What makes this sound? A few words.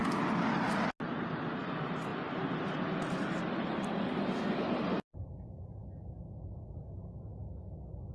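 ambient noise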